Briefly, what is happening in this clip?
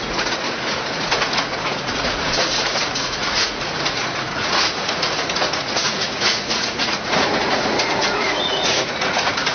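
Sock boarding machine running: a steady clatter of many sharp clicks as its metal sock forms move through, with a squealing tone now and then.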